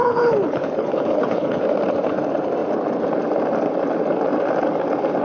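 Skateboard wheels rolling fast over asphalt while a dog tows the board: a steady rolling rumble with fine grit ticks.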